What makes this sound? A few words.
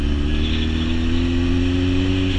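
motorcycle engine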